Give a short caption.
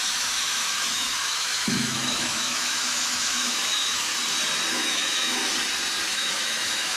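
Ryobi cordless drill spinning a brass wire cup brush against the rusty steel deck of a Rhino 3150 batwing cutter, scrubbing off rust.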